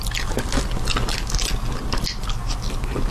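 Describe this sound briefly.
Close-up crackling and crunching of crustacean shells being pulled apart by hand and bitten, with chewing in between.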